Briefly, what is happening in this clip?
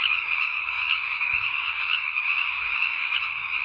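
Steady night-time chorus of calling frogs, dense and unbroken.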